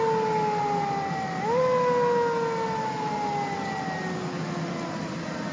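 Siren of a 2016 E-One Cyclone II fire engine on an emergency response, its pitch jumping up quickly and then sliding slowly down, twice, about two seconds apart. It grows fainter as the engine drives away, over a low rumble.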